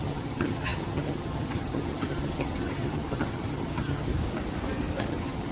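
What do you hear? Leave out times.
A steady, high-pitched insect chorus, with scattered footsteps tapping on stone steps as people climb past.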